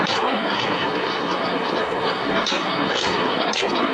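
Someone eating rice by hand from a plate: a few short, sharp clicks and smacks, about four, over a steady background hiss.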